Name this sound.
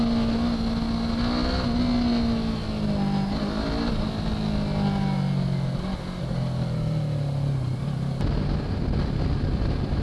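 motorcycle engine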